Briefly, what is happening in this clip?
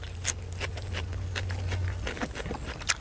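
Close-up chewing of grilled chicken, with many sharp wet mouth clicks and crunches, over a steady low rumble.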